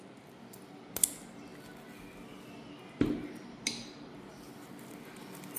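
Handling noise as a wristwatch is taken out of a case-back press: a few light clicks and taps, with one dull thump about two and a half seconds in, over a steady low hum.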